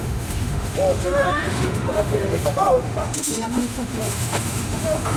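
Several people talking in the background, with a steady hiss rising behind the voices in the last second and a half.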